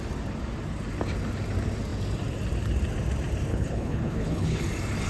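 Vehicle engines idling: a steady low rumble, with one faint click about a second in.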